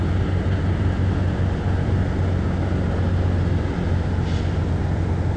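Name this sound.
ship engine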